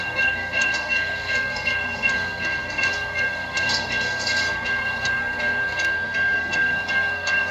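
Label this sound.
crossing bell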